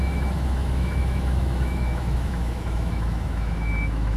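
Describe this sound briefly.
Truck's diesel engine running steadily, heard from inside the cab.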